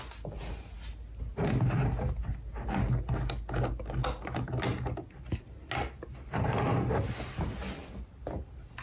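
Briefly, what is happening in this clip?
Scattered light knocks, taps and rubbing from small things handled on a tabletop.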